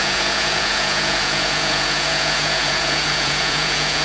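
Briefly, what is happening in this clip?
Tramontina electric jigsaw running steadily as its blade cuts through a pine board, with a steady high whine over the motor.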